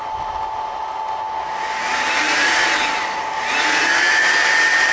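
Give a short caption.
The twin cooling fans of a GX-E-CS2 high-pressure air compressor switch on while the pump stays off.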